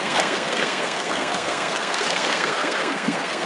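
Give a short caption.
Steady rush of a trout stream's flowing water.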